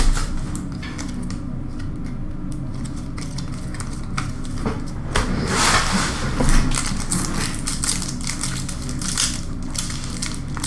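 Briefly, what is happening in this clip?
Trading-card pack wrappers being torn open and crinkled in several short bursts, with quieter stretches of card handling between.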